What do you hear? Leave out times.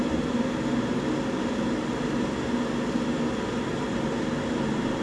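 Forced-air furnace running with a steady hum, called on by jumpering its thermostat terminals: the furnace itself runs fine, so the no-heat fault lies on the thermostat side.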